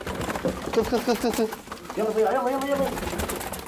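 Domestic pigeons cooing: a quick run of short notes about a second in, then a longer, wavering coo.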